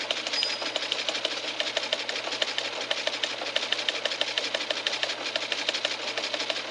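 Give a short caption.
A steady, rapid mechanical clicking rattle, like a small machine running.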